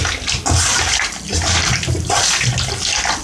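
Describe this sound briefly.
A hand squishing and kneading raw chicken pieces into a masala, corn flour and ginger-garlic paste marinade in a metal bowl.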